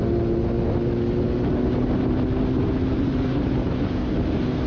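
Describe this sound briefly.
Kawasaki ZX-10R's inline-four engine running at road speed, its pitch rising and falling in steps as the bike is ridden through bends, under constant wind rush on the microphone.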